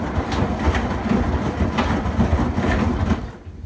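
Front-loading washing machine drum turning on a delicates wash cycle, with a low motor rumble and the wet clothes and water sloshing and dropping in the drum in irregular splashes. The drum stops near the end, the pause in the wash rhythm before it turns again.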